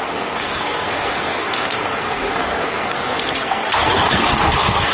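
Steady faint rush of river current, then about four seconds in a hooked steelhead thrashing at the surface: a sudden burst of splashing lasting over a second.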